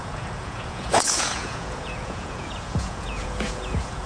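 Golf driver swung and striking a ball off the tee about a second in: a brief rising whoosh ending in one sharp, loud crack at impact.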